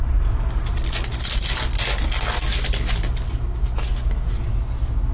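Panini Fortnite trading cards being flipped through by hand: a quick run of light clicks and rustles as card edges slide and snap past one another, busiest from about half a second in to past the middle. A steady low hum runs underneath.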